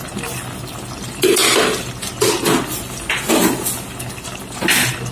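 Spoon and kitchen containers clinking and knocking about five times, loudest about one and a half seconds in, as spices and seasonings are measured out by the tablespoon.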